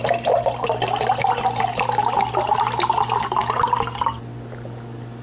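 Coconut water poured from a carton into a glass mason jar, splashing and gurgling, rising in pitch as the jar fills. The pour stops abruptly near the end.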